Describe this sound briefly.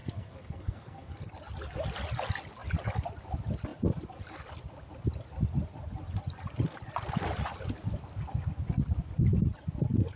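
Sea water washing and slapping against the hull of a small open boat, with irregular low thumps.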